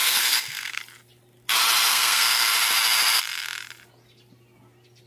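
Bosch angle grinder motor, its rear cover off and brushes exposed, switched on in short bursts: a brief run, then one of about two seconds, each winding down after switch-off. It runs with heavy sparking at the carbon brushes and gives off smoke, which the owner takes for a failed armature.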